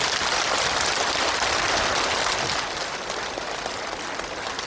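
Large outdoor crowd applauding, a dense patter of clapping that swells in, holds for about three seconds and then thins out.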